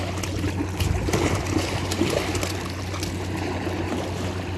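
Water lapping and trickling at the river's edge, with a few light clicks and rustles on top.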